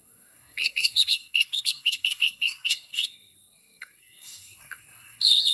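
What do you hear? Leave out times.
Oriental magpie-robin singing loudly in repeated bursts.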